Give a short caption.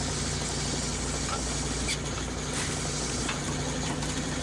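Fishing boat's engine running steadily, a constant low drone with a rushing hiss over it, while gill nets are hauled aboard.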